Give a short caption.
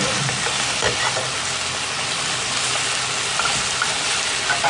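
Mutton pieces frying in hot oil in a pan, sizzling steadily, while a metal spoon scrapes and knocks against the pan as they are stirred.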